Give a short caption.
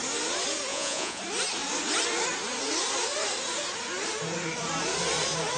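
Several 1/8-scale RC off-road buggies racing together, their motors repeatedly rising and falling in pitch as they accelerate and ease off.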